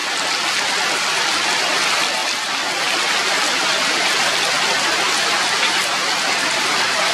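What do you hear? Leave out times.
Steady rain falling on forest foliage, an even hiss that holds the same level throughout.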